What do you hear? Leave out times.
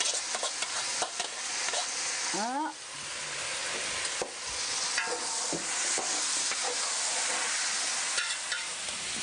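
Chopped tomatoes dropped into a hot pot of frying onions, garlic and ginger, sizzling hard and steadily, with a spoon scraping and knocking against the bowl and pot.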